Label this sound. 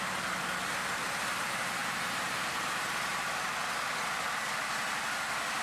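motorcycle engine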